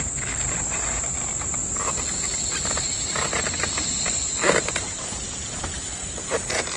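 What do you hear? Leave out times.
Steady high-pitched drone of insects, with a few faint, scattered hoof steps of a walking horse on a dirt trail.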